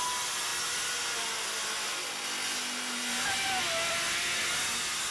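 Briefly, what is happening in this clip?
DeWalt cordless circular saw ripping freehand through a thick valley oak slab, with a shim wedged in the kerf behind it to keep the oak from pinching the blade.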